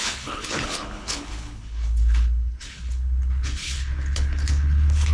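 Rustling and light clicks of a sticker being handled and pressed onto a board by hand, over a low rumble of handling noise on the microphone.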